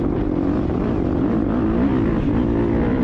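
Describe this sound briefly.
2022 GasGas EX250F dirt bike's 250cc four-stroke single-cylinder engine running hard under way, its revs rising and falling continually with the throttle.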